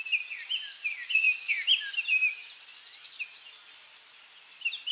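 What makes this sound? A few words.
birds, waterfall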